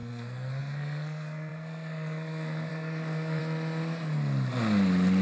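Car engine accelerating in gear, holding a steady pitch, then a gear change about four and a half seconds in, with the pitch dropping and climbing again as the car comes past close by, louder. The car runs with its exhaust silencer removed.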